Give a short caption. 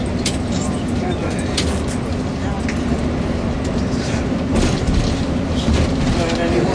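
Road noise inside a coach driving on a motorway.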